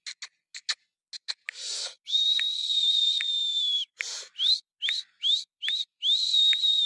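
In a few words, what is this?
whistle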